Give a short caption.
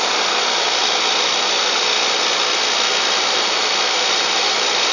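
Vacuum pump of an oxygen plasma cleaner running steadily, pumping down the chamber while the door is held shut to seal. An even hiss with a few faint steady tones.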